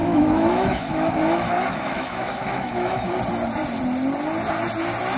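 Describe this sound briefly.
A car spinning donuts, its engine revving hard up and down while the tyres squeal continuously.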